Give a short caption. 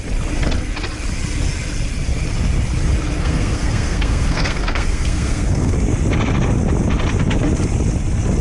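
Mountain bike descending a dirt trail: wind rushing over the microphone and tyres rolling over rough ground, with scattered knocks and rattles from the bike.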